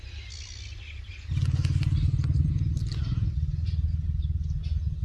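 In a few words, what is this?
outdoor ambience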